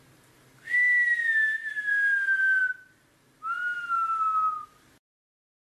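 A person whistling two long notes, each sliding slowly down in pitch, the second shorter and lower than the first. The sound then cuts out to dead silence.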